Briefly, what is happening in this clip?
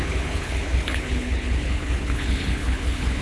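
The pickup's 350 cubic-inch (5.7 L) throttle-body fuel-injected V8 idling steadily with an even low rumble.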